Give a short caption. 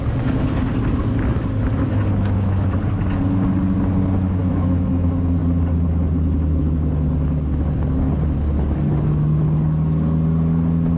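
Four-cylinder stock car engine heard from inside the cockpit, running steadily at low speed as the field rolls slowly in line under caution.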